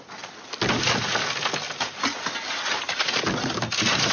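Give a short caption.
Shovelfuls of earth and stones thrown down into an open grave.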